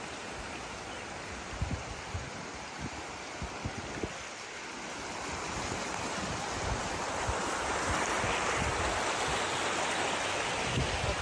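Shallow seawater washing over a rocky shore, a steady wash that grows louder about halfway through, with a few short low thumps.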